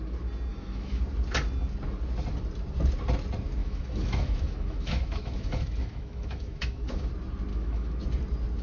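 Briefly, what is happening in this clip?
City bus driving, heard from inside: a steady low engine and road rumble with frequent rattles, creaks and knocks from the body and fittings.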